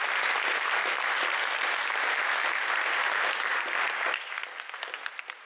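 Audience applauding, a dense run of clapping that thins out and fades over the last second or two.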